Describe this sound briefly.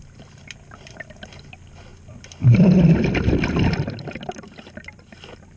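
Underwater, a scuba diver breathing through a regulator: a short hissing inhale.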